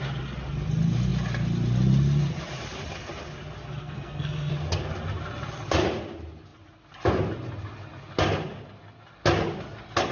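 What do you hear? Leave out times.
Diesel engine of a 5-ton dump truck running steadily as the bed tips and soil and rocks slide out.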